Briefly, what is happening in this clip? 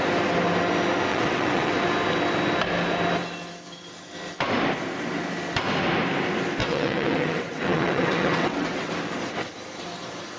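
3-ton hydraulic closed-die drop forging hammer striking hot steel in the die to forge flange forks: repeated sharp, heavy blows at irregular spacing over a steady machine hum and clatter.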